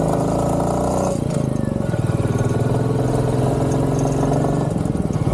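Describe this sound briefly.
Motorcycle engine running under way, its pitch rising and falling in long glides as the throttle and gears change, over a steady rushing noise.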